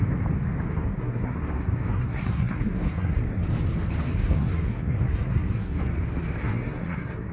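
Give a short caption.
Wind buffeting the microphone over the steady rush of water along the hull of an RS Aero dinghy sailing fast and heeled.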